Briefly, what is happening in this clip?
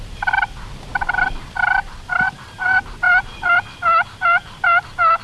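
Turkey call worked by hand to imitate a hen turkey.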